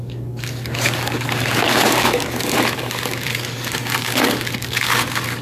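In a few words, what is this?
packing paper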